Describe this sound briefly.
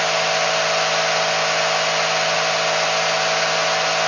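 Jigsaw running steadily, mounted upside down under a table as an improvised table saw.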